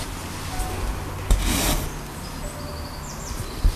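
Embroidery floss being pulled through linen held taut in an embroidery hoop: a short rasping rub about one and a half seconds in, with a faint tick near the end.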